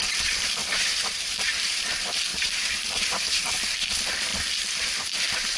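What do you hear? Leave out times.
Bicycle tyres rolling over a wet, muddy dirt trail, a steady hiss of wet ground and spray, broken by scattered knocks as the bike goes over bumps.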